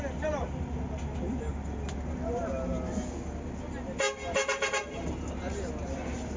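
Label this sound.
vehicle horn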